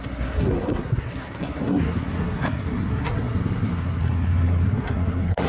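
Wind buffeting a phone microphone on a riverside quay above choppy river water, with a few gusty bumps and a low rumble that builds over the last two seconds.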